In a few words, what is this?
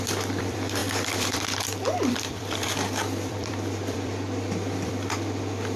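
snack bag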